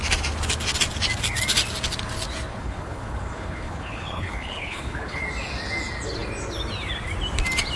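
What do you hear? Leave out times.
Birds chirping over a faint outdoor background, with a few stretches of dense crackling.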